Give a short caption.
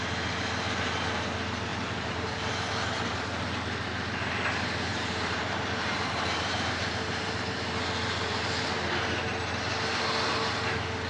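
Narrow-gauge diesel-electric freight locomotives running steadily as they haul a long train: a deep engine drone with a steady whine over it.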